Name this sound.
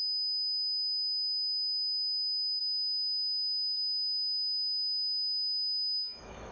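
sine tone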